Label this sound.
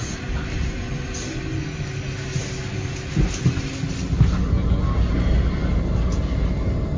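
vehicle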